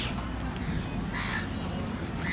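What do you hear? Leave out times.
Silver gulls calling: a scattering of short, harsh cries.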